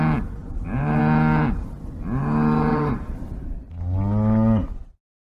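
Cow mooing: four short moos about a second apart, the fourth one deeper, then the sound cuts off abruptly.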